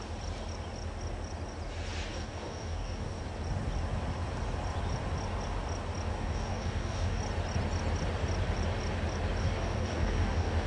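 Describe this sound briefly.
CN diesel locomotives approaching, their engine rumble growing steadily louder, while a grade-crossing bell rings rapidly.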